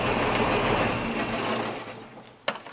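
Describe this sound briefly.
A tractor's diesel engine running, heard from inside the cab, freshly started with dark smoke coming from its stack.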